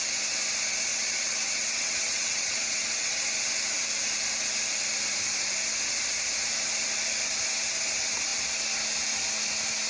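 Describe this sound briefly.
An upholstery-cleaning extraction machine's vacuum motor running steadily, with a high-pitched whine over a low hum.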